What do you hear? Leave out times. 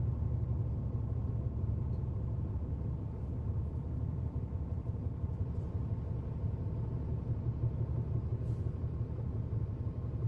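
Cummins ISL9 diesel engine of a NABI 40-SFW transit bus heard from inside the bus, running steadily: a constant low rumble with a steady whine above it.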